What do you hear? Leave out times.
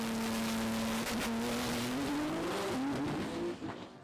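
Nissan GT-R drag car launching at full throttle.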